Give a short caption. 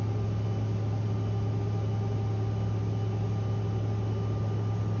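Steady, loud drone of an airliner's jet engines and airflow heard from inside the passenger cabin during the climb after takeoff. It has a deep hum and a few steady higher tones, unchanging throughout.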